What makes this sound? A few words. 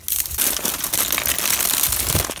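ice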